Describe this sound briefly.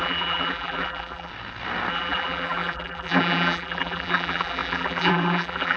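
Zenith G500 Trans-Oceanic shortwave tube radio giving steady static and hiss through its speaker as it is tuned across the bands, with a few brief whistles, sharp crackles and a low hum underneath. With no antenna connected, it picks up mostly static.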